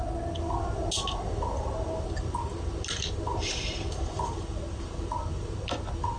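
A few sharp clicks, spread about two seconds apart, and a brief rustle of handling, over a low steady hum.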